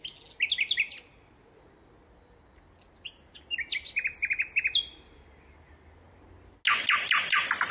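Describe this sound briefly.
Nightingale singing.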